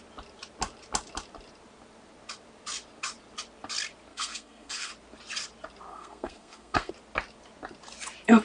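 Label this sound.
cloth rubbing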